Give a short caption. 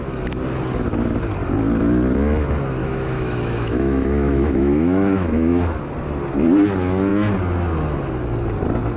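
Beta 300 two-stroke enduro motorcycle engine revving hard under load, its pitch rising and falling over and over as the throttle opens and closes, with a few brief drops where it comes off the throttle.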